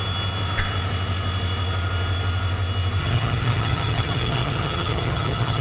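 WDP4D diesel-electric locomotive's EMD 16-cylinder two-stroke diesel engine running as the locomotive rolls slowly past close by: a steady deep drone with a steady high whine above it.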